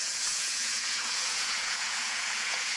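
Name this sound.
frying steak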